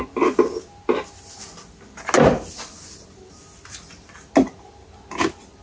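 Long metal tweezers working inside a small glass terrarium: scattered light clicks and taps, with one louder bump about two seconds in and a few sharp clicks near the end.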